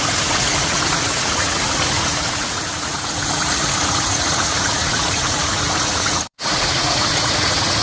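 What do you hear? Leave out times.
Flour-dredged chicken deep-frying in hot oil in a skillet.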